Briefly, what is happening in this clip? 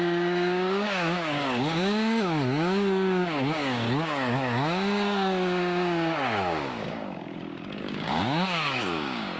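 Stihl MS 362 C two-stroke chainsaw making a felling cut into a tree trunk at full throttle, its engine pitch sagging under load and climbing back again and again.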